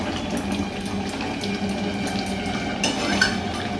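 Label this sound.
spatula in pan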